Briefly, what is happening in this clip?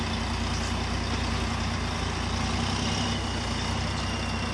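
Diesel lorry engine running steadily at low revs, a constant low drone, as the heavy truck manoeuvres slowly.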